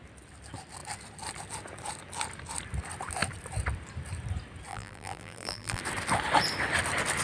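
Hands rubbing a coarse, moist ground-masala paste into a scored pomfret on a banana leaf: soft wet squishing and patting with small clicks, getting louder in the last couple of seconds.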